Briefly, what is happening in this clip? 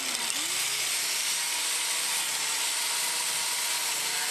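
Electric angle grinder running against the rusted steel wheel-arch of a 2007 Chevy Silverado's fender, grinding off rust.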